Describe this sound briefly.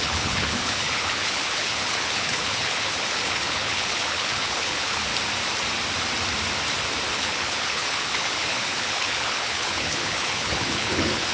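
Steady rain falling on a garden and wet flagstone patio.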